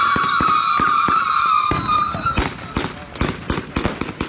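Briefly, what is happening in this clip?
Eclipse 260-shot fireworks cake firing in a rapid, continuous run of shots and bursts.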